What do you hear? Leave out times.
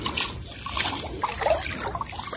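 Flooded river water trickling and sloshing close by as someone wades through it, with small irregular splashes.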